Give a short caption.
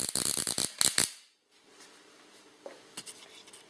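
Ruhmkorff induction coil discharging: a spark arc jumping between a flat hard-disk platter and a brass ball, a rapid crackling buzz of sparks.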